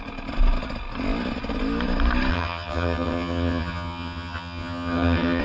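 Off-road enduro motorcycle engine revving up and down as it is ridden over rough ground, climbing steeply in pitch about five seconds in, with knocks and clatter.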